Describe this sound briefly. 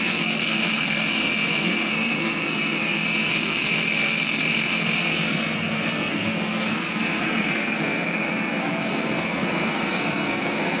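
Cabin noise inside a ZiU-682G trolleybus: the steady hum and whine of its electric drive and running gear with road noise.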